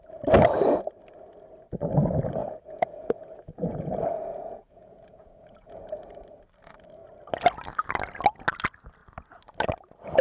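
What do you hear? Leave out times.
Muffled water noise heard through an underwater camera: a steady dull rush.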